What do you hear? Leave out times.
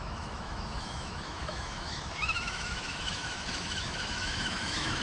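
Electric radio-controlled monster truck motor whining as the truck drives.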